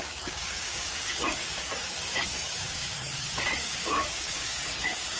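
Food sizzling in a large wok over a wood fire, a steady hiss, with the metal spatula scraping against the pan every second or so as it is stirred.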